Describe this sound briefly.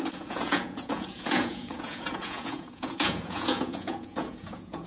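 Hot charcoal briquettes being raked and spread with long metal tongs in the steel bottom of an Old Smokey grill: irregular clinks, scrapes and knocks of metal on coals and grill.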